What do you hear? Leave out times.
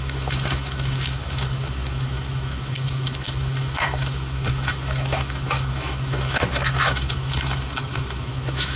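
Clear plastic binder sleeves crinkling and clicking as the pages of a small ring binder are turned by hand, with two sharper clicks, over a steady low hum.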